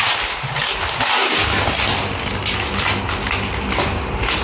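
Plastic snack packets and bag crinkling and rustling as they are handled, with irregular small clicks and crackles, busiest in the first second and a half.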